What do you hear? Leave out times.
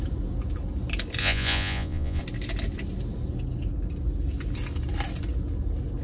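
Close-up crunching and chewing of hard-shell fried fish tacos, with several louder crunchy bites spread through, over the steady low rumble of an idling car.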